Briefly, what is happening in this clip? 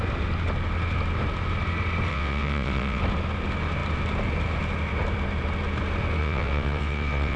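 Motorcycle running at road speed, heard from the bike itself, with a steady haze of road and wind noise.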